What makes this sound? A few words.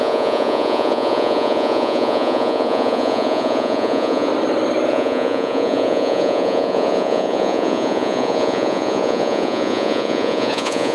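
ship engine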